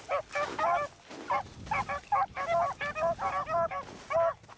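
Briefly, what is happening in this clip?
A pack of beagles baying on a rabbit's scent, a rapid, overlapping stream of short cries from several hounds at once.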